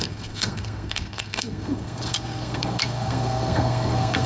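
Small sharp clicks of metal printing type being handled and set in a letterpress bed, then, about one and a half seconds in, a letterpress printing press starts running with a steady mechanical hum that grows louder.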